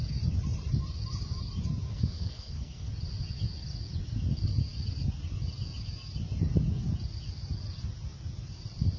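An insect trilling high and thin in short bursts of about half a second, roughly once a second, over a steady low rumbling noise.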